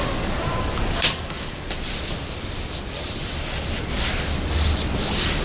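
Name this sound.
foam sheet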